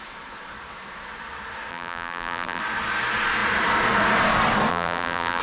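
A road vehicle passing by: its noise swells to a peak about three and a half to four and a half seconds in, then fades away.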